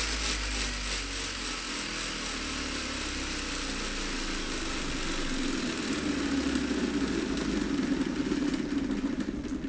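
Lego Technic electric motor spinning a rubber-tyred flywheel through plastic gears: a steady mechanical whir, a little louder in the second half.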